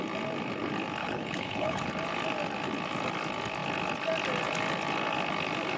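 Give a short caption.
Umpire's motorboat engine running steadily under way, with wind and water noise.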